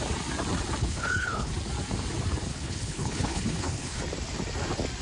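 Water spraying and splashing down from the play structures of a children's splash park, a steady rushing hiss, with wind rumbling on the microphone.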